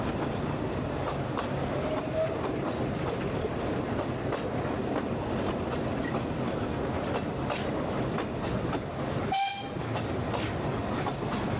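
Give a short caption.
A train running on rails, its wheels clicking over the rail joints under a steady rumble.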